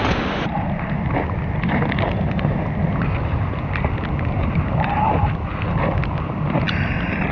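Wind buffeting the microphone, with footsteps clicking and crunching over loose, wet river stones.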